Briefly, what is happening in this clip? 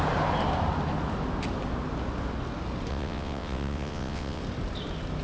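Street traffic.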